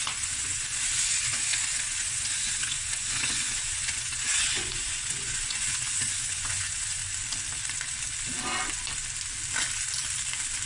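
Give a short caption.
Chicken drumsticks and thighs sizzling as they brown in their own rendered fat in a stainless steel pan, with no oil added. A fork clinks and scrapes against the pan as the pieces are turned.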